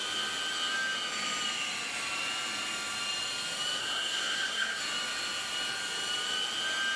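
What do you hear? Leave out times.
A Rotovac rotary extraction tool working carpet, fed by a truck-mounted hot water extraction machine: a steady high whistling whine of suction.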